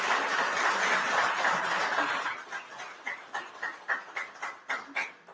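Crowd applauding: dense clapping for about two and a half seconds, then thinning to scattered single claps that die away near the end.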